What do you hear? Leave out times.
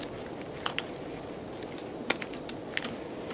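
Scattered faint clicks and crackles from fingers pressing a smartphone's glass back cover down onto its double-sided adhesive tape along the edges.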